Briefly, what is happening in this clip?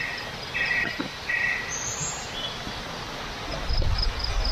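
Forest morning ambience: a stream running steadily.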